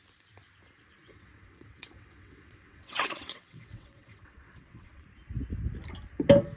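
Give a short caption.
A milky liquid being poured through a plastic funnel into lamb lungs, sloshing and splashing.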